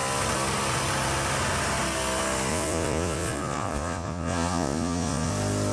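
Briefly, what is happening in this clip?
A burnout car's engine held at high revs, the pitch wavering up and down as the throttle is worked, with the rear tyres spinning on the pad.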